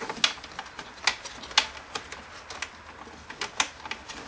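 Irregular light clicks and ticks, a few a second, from hands handling an electrical cable and plastic parts while routing it under a snowmobile's hood.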